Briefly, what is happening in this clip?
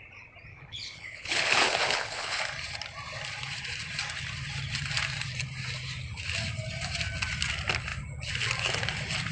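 Crumpled sheets of ruled paper rustling and crackling as eggs are unwrapped from them by hand.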